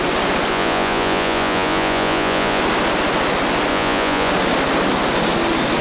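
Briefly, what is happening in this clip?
A pack of dirt modified race cars running past together, their V8 engines blending into one dense, steady din with no letup.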